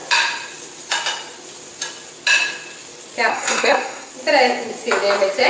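A metal spoon clinking against a ceramic plate and bowl as salad vegetables are served: a few sharp clinks with a short ring in the first half, then busier scraping and handling.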